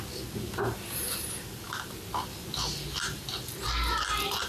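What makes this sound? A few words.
computer mouse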